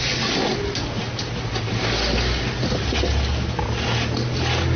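Silicone spatula gently stirring sliced apples with sugar and cinnamon in a stainless steel mixing bowl: faint soft scrapes and small clicks over a low steady hum.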